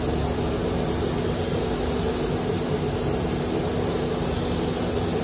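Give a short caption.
Steady rush of air in a paint spray booth: the booth's fans running with a constant low hum, together with the hiss of a gravity-feed spray gun spraying paint onto a panel.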